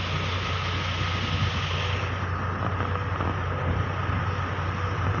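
Fire truck engine running as the truck drives along, a steady low drone under a rushing noise of wind and road that thins out a little about one and a half seconds in.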